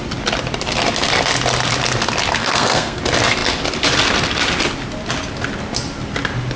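Clear plastic packaging bag crinkling and rustling as it is handled and opened to get the antenna and its cable out, dense for about five seconds, loudest about two and a half seconds in, then sparser.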